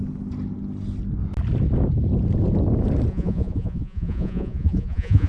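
Wind buffeting the microphone, with small waves washing and splashing against the jetty rocks.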